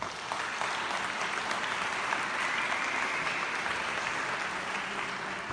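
Audience applauding: a few scattered claps at first, quickly filling out into steady applause that eases slightly near the end.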